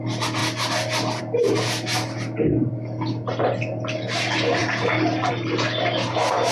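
Quick rubbing strokes, several a second, in runs broken by short pauses, with a dull knock about two and a half seconds in.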